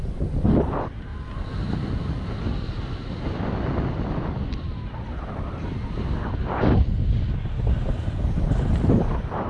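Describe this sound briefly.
Airflow buffeting the camera microphone in flight under a tandem paraglider.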